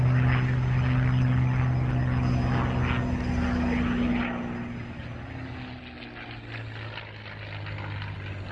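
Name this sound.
aircraft engine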